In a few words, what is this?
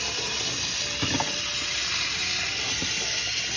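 water tap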